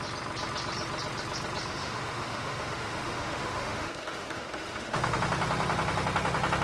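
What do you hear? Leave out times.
Diesel tractor engine idling with a knock, added over the string-pulled toy.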